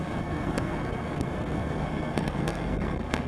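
Engine of a small road vehicle running steadily while travelling along a road, with wind rushing over the microphone.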